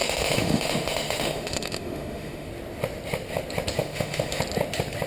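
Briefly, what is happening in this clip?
Long grass and clothing rustling close to the camera as the wearer crawls through a field.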